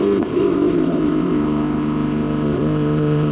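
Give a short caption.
BMW S1000XR's inline-four engine running under way.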